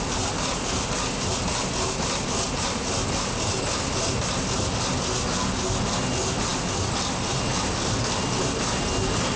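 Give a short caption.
1988 Lemo Intermat 1350 bag-making machine running: a fast, even clatter of its repeating weld-and-cut cycle over a steady rushing noise.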